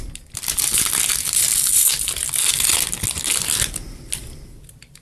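A 2021 Topps Series 2 baseball card pack wrapper being torn open and crinkled by hand, a dense crackling that stops a little before the end, with one sharp click about three and a half seconds in.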